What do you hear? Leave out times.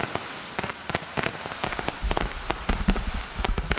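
Fireworks going off.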